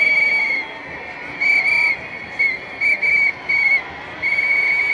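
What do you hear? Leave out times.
A pea whistle blown in a string of short and longer warbling blasts, about a dozen in all, over the low noise of a large crowd.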